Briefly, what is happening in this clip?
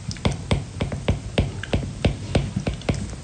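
Stylus tips tapping and scratching on a tablet's glass screen while handwriting.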